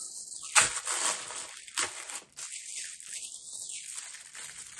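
Plastic wrapping crinkling and tearing as a clear lip gloss wand tube is unwrapped by hand, with a sharp crackle about a second in.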